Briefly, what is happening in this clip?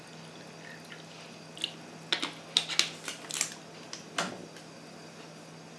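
Water poured from a glass into a small steel saucepan.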